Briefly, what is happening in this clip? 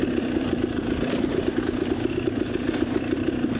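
Off-road dirt bike engine running under load, its pitch rising and falling with the throttle.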